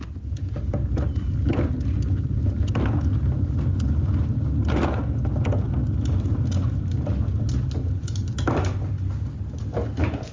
Sound effects > Other mechanisms, engines, machines
Trash Can Wheels Rolling
Trash can on wheels being rolled across pavement. Great by itself, or could be processed and pitched down to create spaceship rumble, or giant rolling stone or boulder (Indiana Jones-style).
boulder, field-recording, foley, garbage, Indiana-Jones, pavement, rock, roll, rolling, wheel, wheels